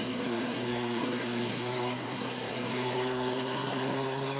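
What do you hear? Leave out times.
Suzuki 4x4's engine running under load in deep mud, its pitch wavering up and down with the throttle.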